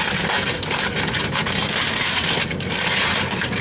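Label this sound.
paper wrapper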